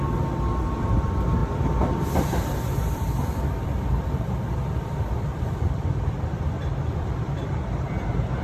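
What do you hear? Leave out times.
Hankyu commuter train running steadily, heard inside the passenger cabin as a constant low rumble of wheels on rails.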